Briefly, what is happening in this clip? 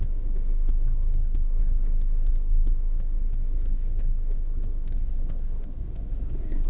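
Car cabin noise: the low, steady rumble of a car on the move.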